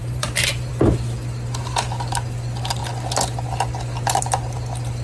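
Small clicks and clinks of a set of measuring spoons being handled and separated on their ring, with one heavier thump about a second in, over a steady low hum.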